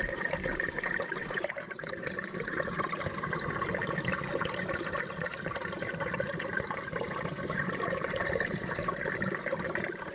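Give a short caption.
Spring water welling out from under mossy rocks and running over gravel: a steady trickling, gurgling flow of a small mountain spring.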